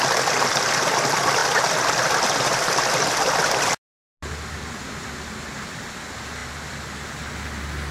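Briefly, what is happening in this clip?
A small mountain stream running over rocks close by, a loud steady rush of water.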